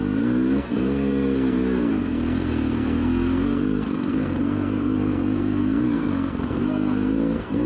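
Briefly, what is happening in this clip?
Dirt bike engine running under throttle on a trail, its pitch rising and falling as the rider opens and closes the throttle.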